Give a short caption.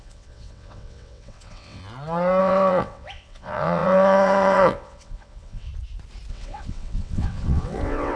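Cattle mooing: four long moos.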